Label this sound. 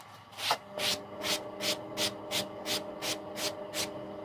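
sanding sponge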